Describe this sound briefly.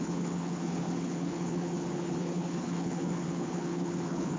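Steady machine hum of shop equipment with a low droning tone.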